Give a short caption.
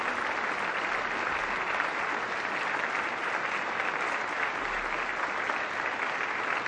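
A large crowd applauding, unbroken and steady throughout.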